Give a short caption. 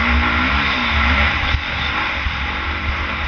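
Motocross dirt bike engine revving hard and backing off again and again as it is ridden around the track, heard close up from the rider's helmet.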